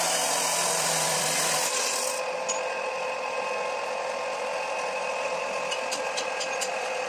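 A power tool running steadily in a metalworking shop. A hiss over it stops abruptly about two seconds in, and a few light clicks come near the end.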